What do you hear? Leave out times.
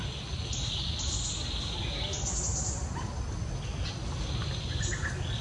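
Forest ambience.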